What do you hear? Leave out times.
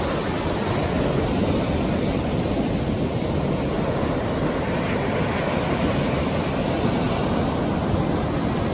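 Ocean surf.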